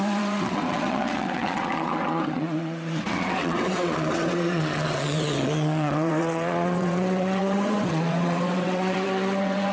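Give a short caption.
Rally cars, Ford Fiesta R5s among them, driven flat out. The engine note climbs hard through each gear and drops sharply at every upshift, again and again as the cars pass one after another.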